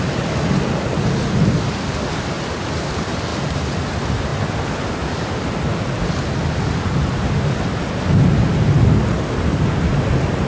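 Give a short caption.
Steady rain with thunder.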